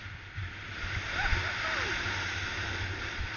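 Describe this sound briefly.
Wind buffeting an action camera's microphone while riding fast downhill, mixed with the rushing scrape of edges on packed snow.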